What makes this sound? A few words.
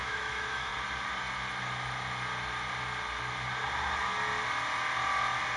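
motorcycle engine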